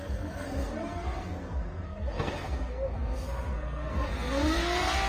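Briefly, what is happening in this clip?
Drift car's engine revving up and down, rising and falling in pitch, as it slides through the course.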